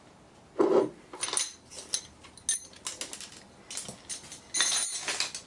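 Metal hand tools and parts clinking and clattering on a steel workbench and against the compressor: a dull knock about half a second in, a run of light metallic clinks, then a longer rattling clatter near the end.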